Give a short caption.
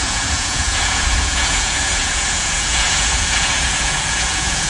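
Terrier steam tank locomotive approaching slowly in the distance under a steady hiss.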